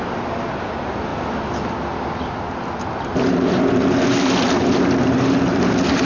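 Wind on the microphone and lake water lapping at the shore, under a steady low hum; it all gets louder about three seconds in.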